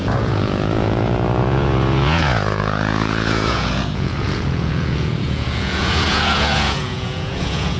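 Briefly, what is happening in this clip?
Off-road motorcycles riding past one after another on a dirt track, their engines revving up and down through throttle and gear changes.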